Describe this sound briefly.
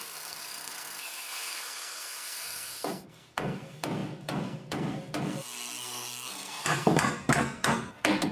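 Angle grinder cutting into the steel rivets of a truck's factory bump stop bracket.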